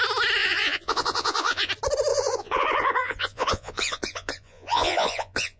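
High-pitched laughter in rapid ha-ha pulses, coming in several fits with short breaks, then trailing off into scattered short bursts.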